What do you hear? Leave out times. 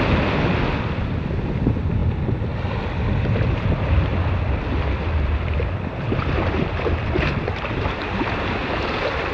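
Small waves washing over a sandy beach, with wind buffeting the microphone and a few short sharp ticks.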